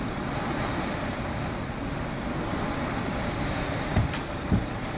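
Hurricane wind blowing steadily, a constant rushing hiss, buffeting the microphone with several low thumps in gusts near the end.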